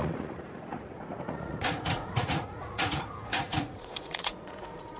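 The tail of a low boom dies away, then about two seconds in comes a quick, irregular series of sharp clicks and clacks that lasts roughly two and a half seconds.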